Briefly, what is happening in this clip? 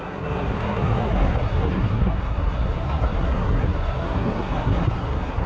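Small waves breaking and washing up a sandy, rocky shore, with gusts of wind buffeting the microphone.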